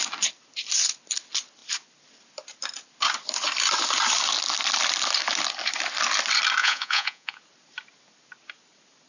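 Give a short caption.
A plastic toy train car being handled, clicking and rattling in short bursts with pauses.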